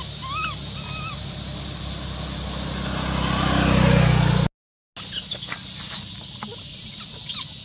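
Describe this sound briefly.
Forest ambience: a steady high insect drone with short, repeated rising-and-falling chirping calls.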